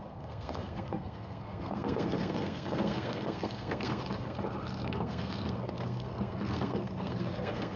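Brushless electric motor and drivetrain of a CEN F450 radio-controlled pickup truck, running on a 2S battery, humming steadily while its tyres crunch and crackle over dry leaves, with louder bursts of crunching as it pushes through.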